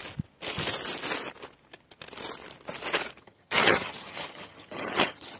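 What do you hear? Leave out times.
Packing material around a new fishing rod crinkling and tearing in a series of irregular bursts as the rod is unwrapped and pulled out of its tape-wrapped cardboard tube.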